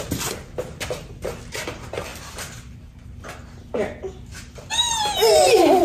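A toddler's high-pitched squeal about five seconds in, sweeping up and falling away, with a shorter vocal sound a second before it. Before that, a scatter of small clicks and knocks from handling and movement.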